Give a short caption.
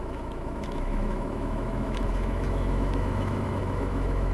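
Mercedes-Benz Citaro Facelift bus's straight-six diesel engine being started.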